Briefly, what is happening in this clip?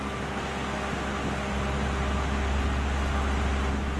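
Aerial boom lift's engine running with a steady drone, its pitch and level shifting a few times.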